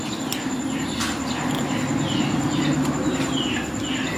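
Bird chirping in the background: short falling chirps repeating about twice a second over a steady low hum.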